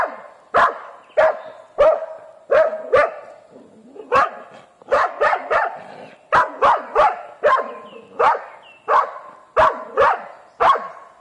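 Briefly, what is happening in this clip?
Hunting dog barking at wild boar, baying them.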